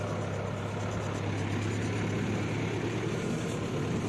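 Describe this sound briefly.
Tractor engine running steadily.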